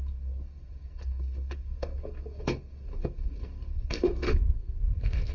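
Clear plastic tackle boxes being handled: small plastic clicks and rattles of the lids and of loose hooks and beads inside, with one sharp click about two and a half seconds in. From about four seconds on, louder rubbing and low rumbling handling noise.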